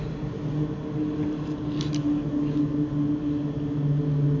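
A steady low machine hum, even and unchanging, with a brief faint click about two seconds in.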